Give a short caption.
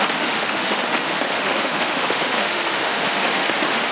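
Steady heavy rain drumming on a camping shelter, heard from inside as a dense, even patter of countless drops.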